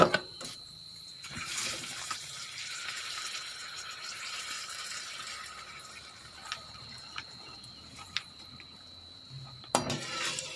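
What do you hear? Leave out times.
Pappadam frying in hot oil in an aluminium kadai: a sizzling hiss that swells several times as discs go into the oil and puff up. Sharp clinks and knocks of a steel slotted spoon against the pan.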